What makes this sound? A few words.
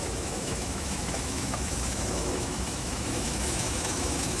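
grill sizzle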